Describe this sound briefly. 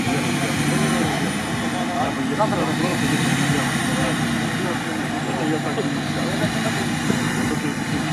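Nissan Patrol Y61 engine running steadily at low revs as the SUV crawls through a deep, water-filled swamp crossing, with people talking over it.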